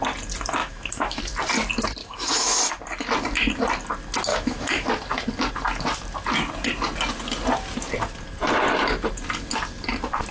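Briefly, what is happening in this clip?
Close-miked wet chewing and sucking of soy-sauce-marinated raw lobster meat: a dense run of sticky mouth clicks and smacks.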